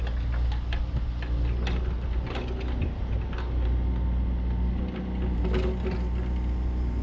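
Yanmar VIO50-U mini excavator's diesel engine running steadily under load while the boom, arm and bucket are worked, with scattered metallic knocks and clanks from the moving arm and bucket, a sharper one about five and a half seconds in.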